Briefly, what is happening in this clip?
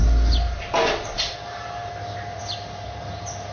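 Birds chirping, repeated short high calls that drop in pitch.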